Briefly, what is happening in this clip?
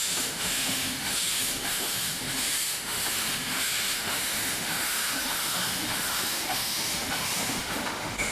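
Stephenson-built 0-6-0 steam locomotive working as it shunts a rake of coaches.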